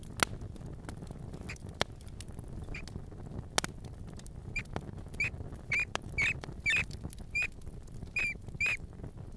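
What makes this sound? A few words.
mouse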